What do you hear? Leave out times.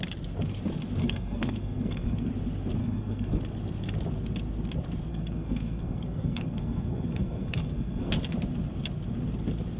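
Off-road 4x4's engine running under load on a dry dirt forest trail, heard from inside the cab, with tyres crunching over gravel and frequent small clicks and knocks from stones and rattling bodywork.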